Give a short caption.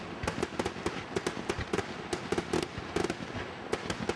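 Aerial fireworks display.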